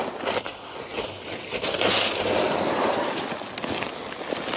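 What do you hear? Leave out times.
Whole shelled corn poured from sacks, rattling into a metal deer feeder.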